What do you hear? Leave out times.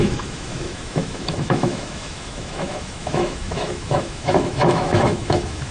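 A push-type bathtub drain stopper being pressed by finger, opening and closing with a series of short clicks and knocks.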